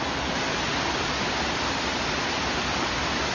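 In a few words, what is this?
waterfall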